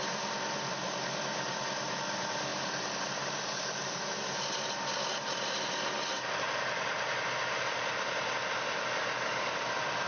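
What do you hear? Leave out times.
Benchtop belt sander running steadily while the wooden handle of a meat cleaver is held against the moving belt, sanding it to shape.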